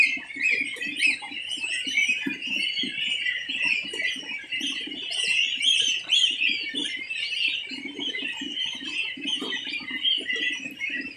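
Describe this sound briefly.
A large flock of young goslings peeping continuously, many high thin calls overlapping into a dense chorus. Soft irregular low rustling runs underneath.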